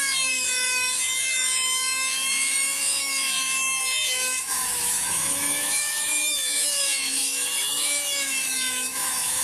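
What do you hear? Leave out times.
Handheld electric wood planer running and cutting along a wide board in repeated passes.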